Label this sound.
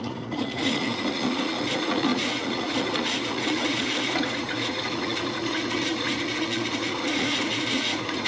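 drill press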